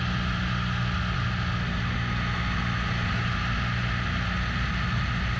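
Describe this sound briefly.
Motorcycle engine running at low road speed, a steady drone that rises and falls a little in pitch, under a steady hiss of wind and road noise.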